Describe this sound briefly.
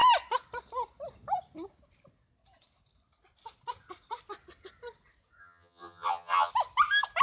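A dog giving excited play calls: wavering whines and yelps in short groups.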